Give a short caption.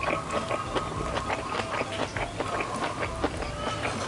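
Close-up chewing and mouth sounds of a person eating sausage stir-fry with rice by hand: wet smacks and clicks.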